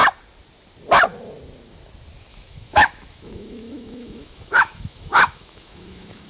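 Miniature schnauzer puppy barking at cows, trying to scare them off: five sharp single barks, unevenly spaced, the last two close together.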